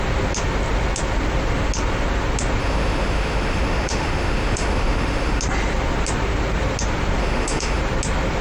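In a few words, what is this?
computer mouse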